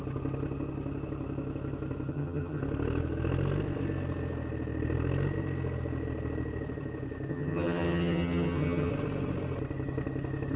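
Small DC electric motors of a homemade toy tractor and its mini circular saw running, a high whine that slowly rises in pitch over rattling gears. The sound swells several times as the drive motors labour through sand.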